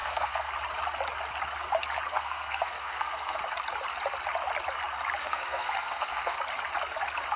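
Running water trickling steadily, with many tiny splashes and drips.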